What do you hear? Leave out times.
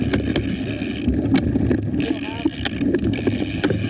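Mountain bike riding over a dirt singletrack, recorded on a moving action camera: continuous rumble and rush of the ride, with frequent rattling clicks and knocks over the bumps.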